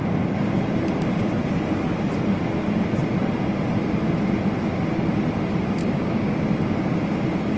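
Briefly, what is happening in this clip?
Steady cabin noise inside a jet airliner in flight: an even low drone of engines and rushing air, with a few faint ticks.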